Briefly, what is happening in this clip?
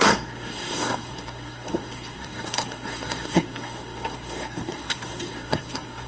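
A cardboard shipping box being cut with a large kitchen knife and turned over in the hands: scattered knocks and scrapes.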